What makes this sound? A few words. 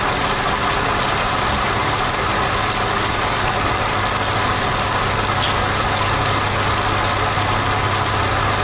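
hum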